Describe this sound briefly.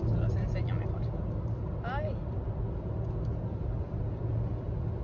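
Steady low road and engine rumble inside a moving car's cabin.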